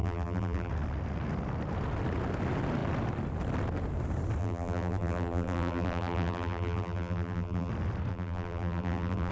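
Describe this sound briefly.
Light high-wing airplane's piston engine running with a loud, steady drone in flight, mixed with wind rushing over an onboard camera's microphone.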